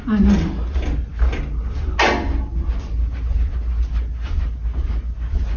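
A tall metal-framed shelving unit is carried and set down, with one sharp metallic knock about two seconds in and a few lighter clicks after it. A steady low hum runs underneath.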